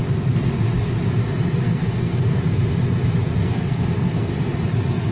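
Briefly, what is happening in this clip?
Steady low rumble of a car's engine and tyres on the road, heard from inside the cabin of a slowly moving car.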